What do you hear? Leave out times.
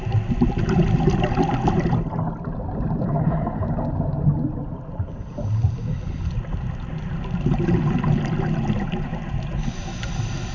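Scuba diver breathing through a regulator underwater.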